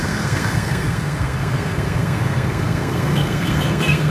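City street traffic: motorbikes and cars running past in a steady low rumble.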